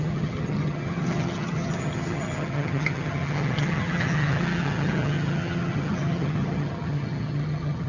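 Low rumble of a motor vehicle driving past, swelling to its loudest about halfway through and then fading, with a faint falling whine as it goes by. A few faint clicks sound over it.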